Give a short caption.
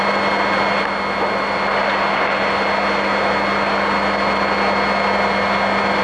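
Steady rushing noise with a steady hum, slowly growing louder, broken by a few small clicks.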